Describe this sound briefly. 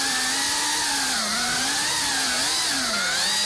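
FPV racing quadcopter's brushless motors and propellers whining. The pitch rises and falls as the throttle changes, over a loud rushing hiss of prop wash on the onboard microphone.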